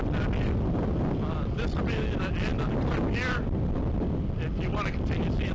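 Heavy wind buffeting on a helmet-mounted microphone at riding speed, very loud and steady. Underneath is a Yamaha WR450F's single-cylinder four-stroke engine.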